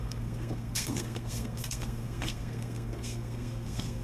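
Trading cards being handled: a few faint short ticks and slides of card stock as the cards in the stack are moved, over a steady low hum.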